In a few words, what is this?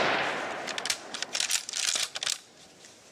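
rifle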